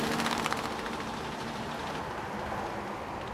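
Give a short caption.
Engine running with a steady low hum over a rushing noise.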